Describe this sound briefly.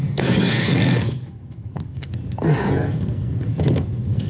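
Cordless power driver running screws into an aluminium door threshold strip: four short whirring runs.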